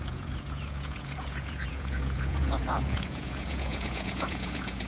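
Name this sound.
duck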